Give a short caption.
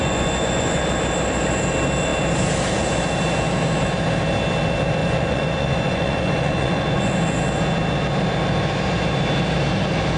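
Railway locomotive running steadily at close range, a constant mix of several steady tones over a noisy rumble.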